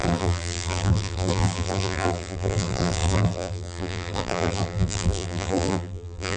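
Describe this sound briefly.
A cardboard box being opened and handled: irregular knocks, taps and scrapes of the lid and flaps as the contents are reached into.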